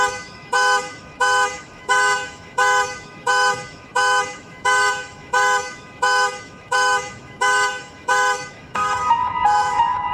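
Car alarm sounding its horn in short, evenly spaced blasts, about three every two seconds. About eight and a half seconds in, a steady higher tone joins under the blasts.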